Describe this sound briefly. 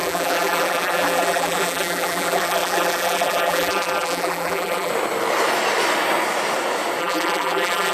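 Handheld cylinder gas torch burning with a steady rushing hiss, its sound shifting a little now and then as the flame is moved along welded steel jig rails. The rails are being heated to relieve the stress from tack welding.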